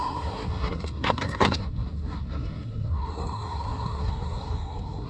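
A man sighing with a long breath out, then a few short handling clicks about a second in, and another long breath out near the end.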